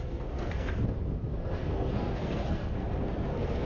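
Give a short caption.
Wind buffeting the microphone of a skier's camera during a fast downhill run, a steady low rumble, over the hiss of skis sliding and turning through snow that swells and fades with each turn.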